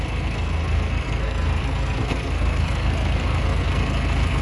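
Massey Ferguson 382 tractor's diesel engine running steadily with a low, even drone.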